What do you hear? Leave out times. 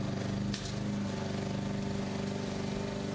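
Robot lawnmower's engine running at a steady speed while it mows, an even hum, with a few short ticks.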